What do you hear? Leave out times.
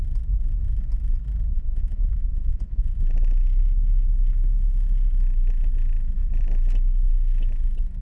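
Steady low rumble of a car's engine and tyres heard from inside the cabin as it moves slowly through traffic.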